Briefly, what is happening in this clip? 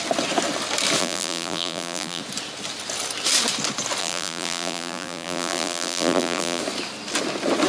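Rustling and knocking of freshly cut date bunches, their long stalks brushing and clattering in irregular bursts as they are handled and set down into a basket.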